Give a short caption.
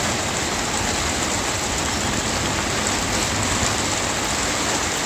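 Steady rain falling.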